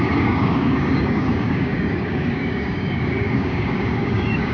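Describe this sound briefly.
Double-stack intermodal well cars rolling past, their steel wheels rumbling and clacking steadily over the rail joints, with faint high wheel squeal now and then.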